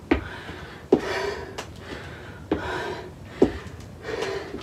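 A woman breathing hard through alternating reverse lunges, with a short thud from her trainers on the wooden floor roughly every second, about six in all.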